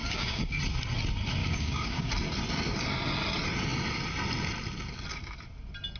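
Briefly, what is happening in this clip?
Car crash on a road.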